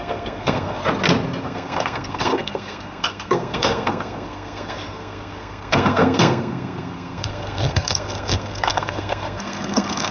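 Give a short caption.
Workshop handling sounds, scattered knocks and clicks, over a faint steady hum.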